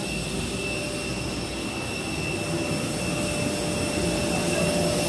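Steady jet turbine noise from an airliner parked at the gate: a thin high whine over a broad, even rumble.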